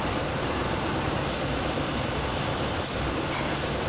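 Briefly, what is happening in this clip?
Paddle steamer's steam engine running steadily in its engine room, a dense, even mechanical running noise.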